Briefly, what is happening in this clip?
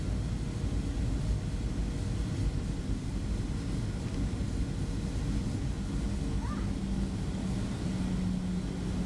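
Cabin noise of a Boeing 737-700 landing and rolling out on the runway, heard from a window seat over the wing: a steady, loud rumble of its CFM56 engines, rushing air and wheels on the runway.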